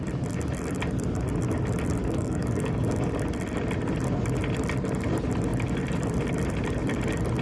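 Shopping cart being pushed over pavement, its wheels and frame giving a steady rattle.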